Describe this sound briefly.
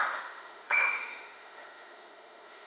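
Table tennis rally.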